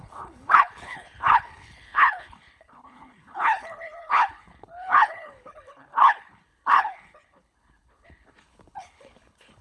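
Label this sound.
dog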